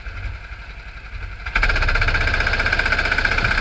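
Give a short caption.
Go-kart engines running in a pack, heard onboard.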